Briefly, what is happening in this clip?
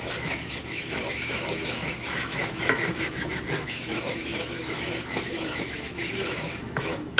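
Wooden spatula stirring and scraping flour browning in beef drippings in a cast iron skillet: a continuous scraping.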